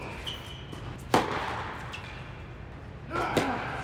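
Tennis ball hits and bounces echoing around an indoor tennis hall: a sharp crack just over a second in is the loudest, with a cluster of hits near the end.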